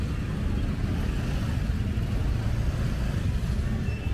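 Steady low rumble of motor traffic, with motorcycle engines running close by.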